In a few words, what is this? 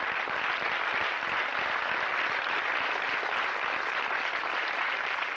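audience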